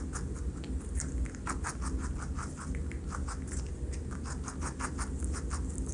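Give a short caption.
A baby rabbit chewing lettuce and carrot close to a microphone: quick, soft crunching clicks in bursts with short pauses.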